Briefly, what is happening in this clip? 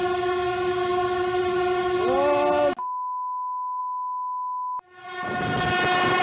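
Train horn sounding a long, steady multi-tone blast.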